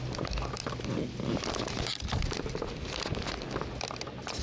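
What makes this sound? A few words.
puppy paws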